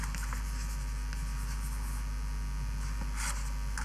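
Writing strokes on a board or tablet: a sharp tap at the start and a few faint short scratches, over a steady low hum.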